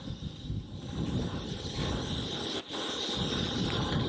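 Wind buffeting the microphone: a low, unsteady rumble that rises and falls.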